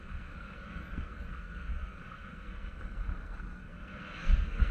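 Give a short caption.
Mountain bike rolling down a dirt singletrack, with the wind rushing over the microphone and the rattle of the tyres and frame.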